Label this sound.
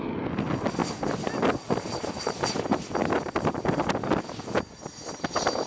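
jet engine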